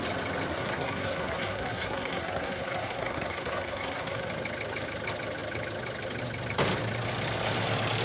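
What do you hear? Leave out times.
Minibus engine idling steadily.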